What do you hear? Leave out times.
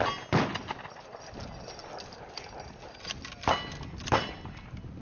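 Gunshots from a cowboy action shooter working through a stage.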